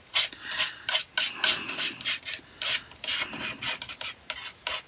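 Small metal palette knife scraping and spreading thick acrylic paint across paper in a quick run of short, faint scrapes.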